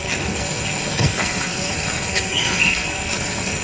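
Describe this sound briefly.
A long-handled digging spade being jabbed down into packed soil to dig a fence-post hole.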